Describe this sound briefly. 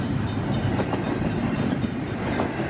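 Double-stack container well cars of a Canadian National freight train rolling past, steel wheels running on the rails with a steady loud rumble and rattle.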